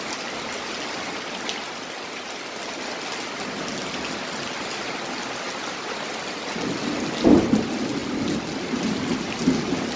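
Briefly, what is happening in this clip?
Steady rain, with two long rolls of thunder.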